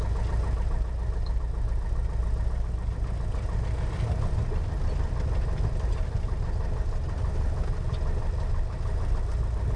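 Piper PA-28-161 Warrior's four-cylinder Lycoming engine and propeller running steadily at low taxi power, heard from inside the cabin as a loud, even low drone.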